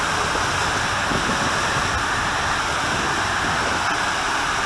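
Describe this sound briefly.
Loud, steady rush of water and air inside an enclosed WhiteWater West Giant AquaTube water slide as a rider slides down, with several low surges along the way.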